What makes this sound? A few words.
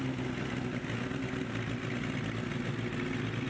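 motorcycle engine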